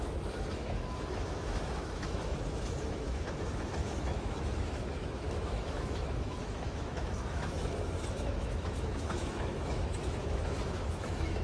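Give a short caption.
Freight train cars rolling through a grade crossing.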